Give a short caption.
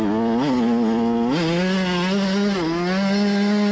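KTM SX 125 two-stroke motocross engine revving hard under load up a sandy climb, its pitch rising and dropping with the throttle and gear changes.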